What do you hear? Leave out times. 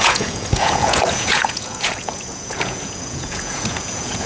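Hands washing leafy greens and flowers in a basin of water: irregular splashing and sloshing.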